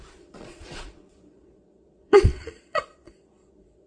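Irish wolfhound huffing two breathy puffs, then letting out a short, loud vocal grumble about two and a half seconds in and a briefer, higher one half a second later, fussing over a squash he wants.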